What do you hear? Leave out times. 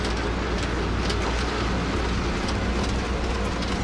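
Auto-rickshaw ride heard from inside: a steady low engine rumble with road noise and light rattles.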